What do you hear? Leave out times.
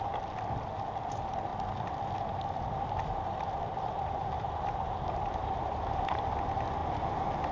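A bicycle rolling over asphalt, picked up by a camera mounted on its handlebars: a steady rolling noise with a few sharp clicks and rattles.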